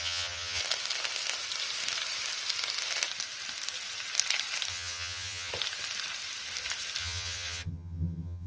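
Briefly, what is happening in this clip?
Sliced potatoes frying in oil in a kadhai.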